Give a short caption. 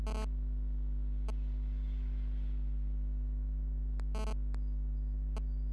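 Steady electrical mains hum, a loud low drone with a buzz of overtones above it, broken by a handful of sharp clicks.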